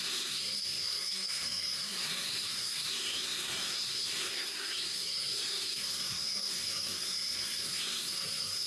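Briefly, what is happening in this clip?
Small quadcopter drone's electric motors and propellers whining continuously while held in the hand close to the floor, the high whine dipping briefly in pitch again and again.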